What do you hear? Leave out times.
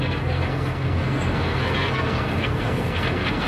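Bus engine and road noise heard from inside the passenger cabin while riding.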